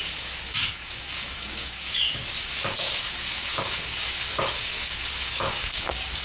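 Chef's knife chopping down through a red onion onto a wooden cutting board: about six separate knocks, roughly one a second, as the onion is cut into sections for a blooming onion.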